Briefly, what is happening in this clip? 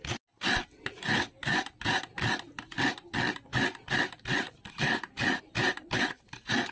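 Fresh coconut half being grated by hand on a serrated metal coconut grater blade (kudkuran).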